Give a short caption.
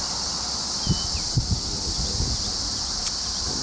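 A vehicle engine drawing near and idling close by.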